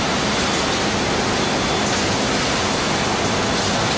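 A loud, steady, even hiss-like noise with no rhythm or distinct tone, holding level throughout.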